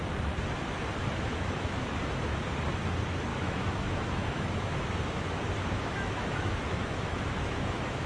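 Steady rushing of a fast, shallow river flowing over rocks, with a low flickering rumble of wind on the microphone.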